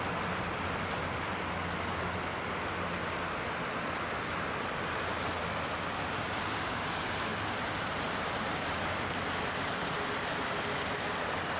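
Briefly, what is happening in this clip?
Steady rush of small waves lapping at a shell-and-gravel shoreline, with some wind.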